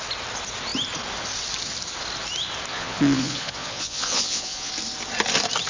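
Evening outdoor ambience while an elephant eats a food bundle: soft scattered rustling and crunching, short high chirps every second or two, and a brief low hum-like sound about three seconds in.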